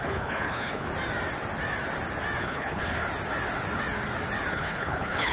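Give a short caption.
A flock of birds calling, a dense run of short overlapping calls over a steady hiss.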